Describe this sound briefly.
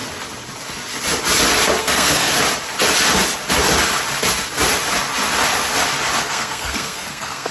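Packaging being handled and opened by hand to unpack a metal poster: irregular rustling, crinkling and scraping with scattered sharp knocks.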